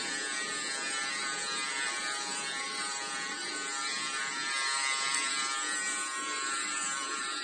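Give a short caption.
Cordless electric dog hair clipper running with a steady buzz as it clips through thick curly fur.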